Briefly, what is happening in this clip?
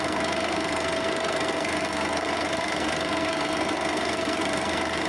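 Cine film projector running: a steady mechanical whirr and clatter from its motor and film transport, with a constant hum, unchanging throughout.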